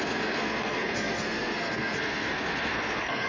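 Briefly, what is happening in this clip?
Green China Railway passenger coaches rolling past close by, a steady noise of wheels running on the rails.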